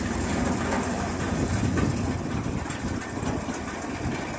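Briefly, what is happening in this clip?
Tractor engine running steadily, driving a bale loader's chain conveyor as it carries straw bales up the elevator, with a continuous mechanical clatter over the engine sound.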